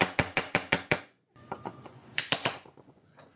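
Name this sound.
hammer tapping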